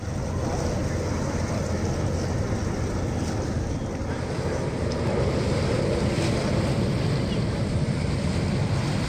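Wind buffeting the microphone: a steady low rumble, with the hiss of lake water beneath it.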